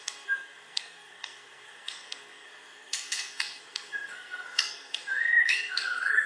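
White-rumped shama (murai batu) in a cage: a series of sharp clicks, then whistled notes from about halfway through that build into a louder, fast run of rising and falling whistles near the end.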